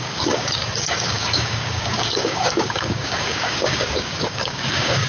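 Close-up wet chewing and sucking on cooked octopus tentacles: irregular soft smacks and clicks of the mouth.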